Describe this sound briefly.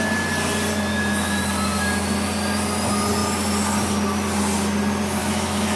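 Pushback tug's diesel engine running steadily under load as it pushes a Boeing 777-300ER back from the gate.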